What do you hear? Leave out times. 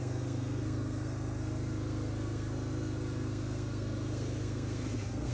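ATV engine running at low trail speed, a steady low drone that shifts in pitch a few times as the throttle changes.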